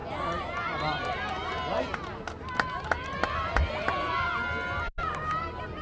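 Many overlapping voices of lacrosse players shouting and calling to each other during play, with scattered sharp clicks. The sound drops out for a moment about five seconds in.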